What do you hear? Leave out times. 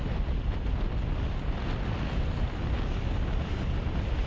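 Strong wind buffeting the microphone: a steady, heavy rushing noise, with the wash of waves beneath it.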